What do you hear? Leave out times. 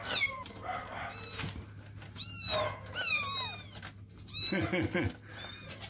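Several young kittens mewing over and over, thin high cries that fall in pitch, crying for food.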